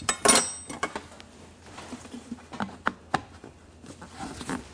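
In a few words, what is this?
metal fittings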